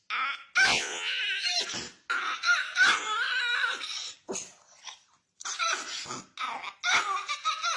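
Small dog howling and yowling in several long, warbling bouts that waver up and down in pitch.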